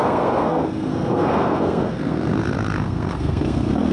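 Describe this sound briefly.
Motocross dirt bike's engine heard onboard, revving up and dropping again and again as the rider accelerates, shifts and backs off round the track, with rushing noise over the microphone.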